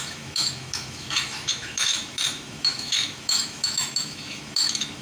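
A metal spoon scraping and clinking against a metal cooking pot while stirring thick grated carrot halwa. It gives sharp clinks roughly every half second, each with a short ring.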